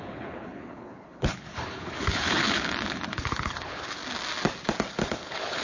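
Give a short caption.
Aerial fireworks display: shells bursting with sharp bangs, dozens through the stretch, some in rapid clusters, with long crackling sparkle between the reports.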